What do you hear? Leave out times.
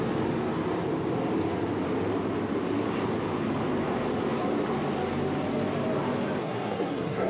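A pack of IMCA Northern Sportmod dirt-track race cars running at racing speed, their V8 engines blending into one steady sound.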